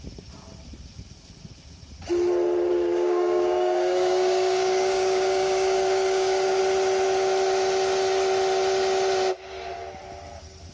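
Steam whistle of the D51 200 steam locomotive blowing one long blast of about seven seconds, starting about one and a half seconds in and cutting off sharply, a steady chord of several tones over a rush of steam hiss.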